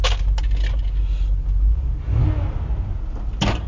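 Chevrolet big-block V8 in a 1971 Chevy pickup purring at idle with a steady low rumble, not yet warmed up. A few sharp clicks cut in early and again just before the end.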